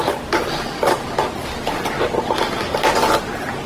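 Folding knife blade slitting the tape seal on a cardboard processor box: a run of light scratches and ticks, with a longer scrape about three seconds in.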